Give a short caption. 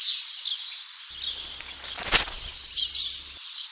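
Birdsong ambience: scattered short bird chirps over a steady outdoor hiss.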